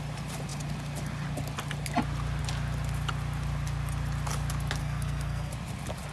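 A hen pecking at pumpkin pieces on snow: scattered light taps at irregular intervals, over a steady low hum.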